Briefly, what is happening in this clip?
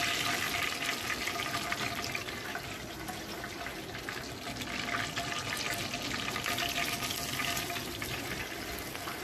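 Chicken pieces sizzling and crackling in hot frying oil in an enamelled cast-iron pot, a dense steady hiss that swells and eases as the pieces are moved and lifted out.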